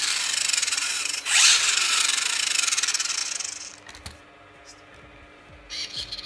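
A hobby RC buggy's electric motor and drivetrain spinning its wheels off the ground, powered by a Traxxas battery through a newly spliced adapter: it runs up twice with a high whine that slides in pitch, stopping about three and a half seconds in. A few short knocks follow near the end.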